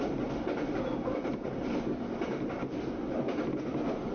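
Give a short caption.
Running noise of a local train heard from inside the passenger car at speed: a steady rumble of wheels on rail with the clickety-clack of rail joints.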